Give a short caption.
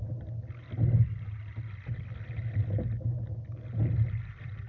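Rowing scull under way: water rushing along the hull and wind rumbling on the microphone. The sound rises and falls with each stroke.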